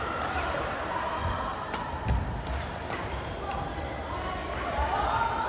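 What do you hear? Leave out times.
Badminton rally.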